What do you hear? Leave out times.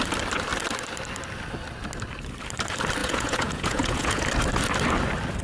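Nukeproof Scalp downhill mountain bike running fast down a loose gravel and slate trail: tyres crunching over stones, the bike's chain and frame rattling on the rough ground, and wind buffeting the chest-mounted microphone.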